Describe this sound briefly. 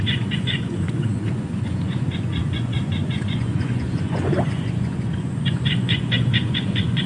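Small paddy frogs calling.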